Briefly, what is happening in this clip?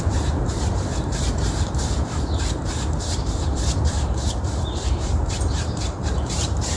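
Paintbrush scrubbing black paint onto a canvas in many short, quick rubbing strokes, over a steady low rumble.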